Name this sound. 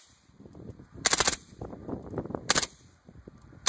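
submachine gun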